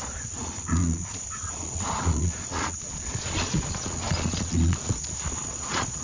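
Trapped wild hogs running and milling in a corral trap, their hooves scuffling and thudding on the dirt, with a few short low grunts, about a half, two and four and a half seconds in.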